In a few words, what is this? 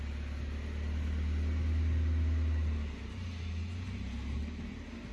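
car engine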